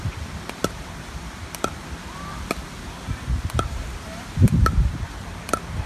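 Pickleball dink rally: sharp hollow pops of paddles striking the plastic ball, about one a second, six in all, alternating between the two players. A brief low rumble comes about two-thirds of the way through.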